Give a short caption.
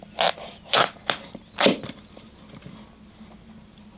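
A large kitchen knife cutting through raw pumpkin and scraping out its seeds and stringy pulp, in bursts of crisp cracks, scrapes and knocks of the blade against a wooden cutting board, with quiet pauses between them.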